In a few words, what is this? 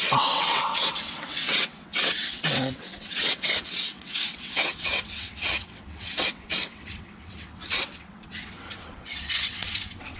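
spray can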